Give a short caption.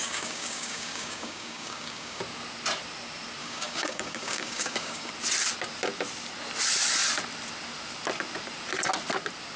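Handling noise as a tube shroud is slid and fitted over a metal pipe barrel: scattered clicks and knocks with two short scrapes.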